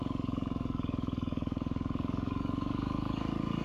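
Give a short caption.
Yamaha WR250R's 250 cc single-cylinder four-stroke engine pulling away and running at low speed through a course, with short breaks in the engine sound at gear changes.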